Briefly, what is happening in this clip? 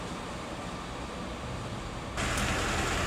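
Street traffic noise: cars on a wet road, a steady hiss of tyres and engines.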